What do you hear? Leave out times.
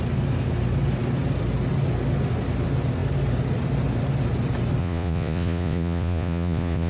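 Steady low hum of a refrigerated meat display case, its compressor and fans running, with a few faint light ticks.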